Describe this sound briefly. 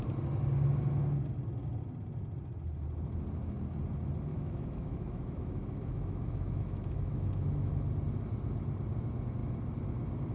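1998 Hino Blue Ribbon KC-HU3KMCA city bus heard from on board while under way. Its high-output diesel engine pulls with the pitch rising and stepping as it changes gear on the pneumatic FF (finger-control) shift.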